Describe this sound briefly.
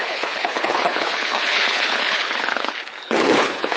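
Fireworks going off in rapid succession: a dense, continuous crackling of many small reports mixed with heavier bangs.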